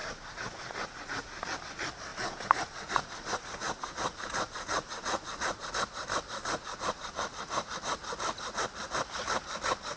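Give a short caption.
Hand saw cutting through a fallen dead log, in a steady, even rhythm of rasping strokes.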